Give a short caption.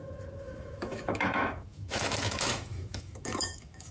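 Light clinks and scrapes of kitchen handling as biscuits are dipped into a ceramic bowl of milk and set down in a glass baking dish. They come in short bursts.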